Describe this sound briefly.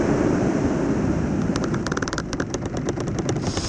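Phantom RC airplane's electric motor and propeller running in flight, heard from the onboard camera under heavy wind rush.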